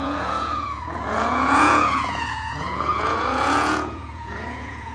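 Car tyres squealing as the car slides in a drift, with the engine revving in rising pulls underneath, heard from inside the car. It is loudest about two seconds in.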